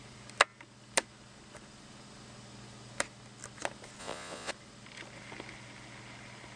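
A steady low hum with scattered sharp clicks: two loud ones about half a second in, then a quick cluster of smaller clicks a few seconds later.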